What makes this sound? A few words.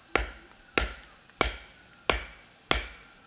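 chopping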